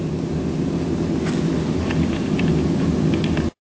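Steady low background hum with a few faint, short scratches of a felt-tip marker writing on paper. The sound drops out abruptly for a moment near the end.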